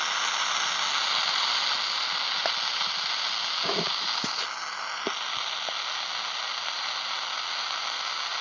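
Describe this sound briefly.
Shortwave radio receiver giving steady static hiss, with no station coming through.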